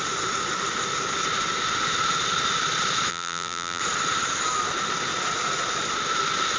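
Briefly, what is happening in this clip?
Vertical band saw running with a steady whine while blocks of wood are fed through the blade and cut.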